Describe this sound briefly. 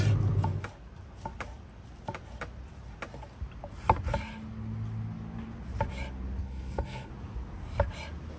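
Chef's knife slicing green peppers and cherry tomatoes on a wooden cutting board, each cut ending in a knock of the blade on the board.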